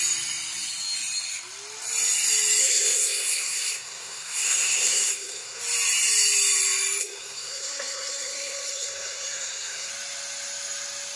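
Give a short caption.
Electric angle grinder grinding metal: the motor's whine dips in pitch each time the disc bites.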